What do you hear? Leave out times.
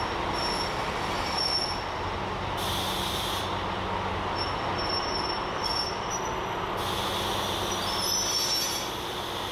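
KiHa 183 series diesel limited express train rolling slowly into a station, diesel engines humming under steady wheel rumble.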